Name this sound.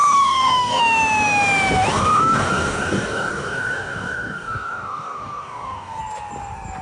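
siren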